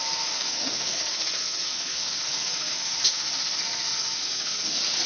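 Mop head sewing machine running steadily between stitching cycles: a constant high hiss under a thin steady whine that stops about four seconds in, with one sharp click about three seconds in.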